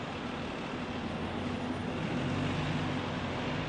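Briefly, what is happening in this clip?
Busy city street traffic, with double-decker buses and cars driving past and engines running.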